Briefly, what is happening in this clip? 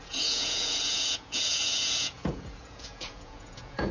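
Aerosol carburetor cleaner sprayed through its straw into a generator carburetor's clogged main jet.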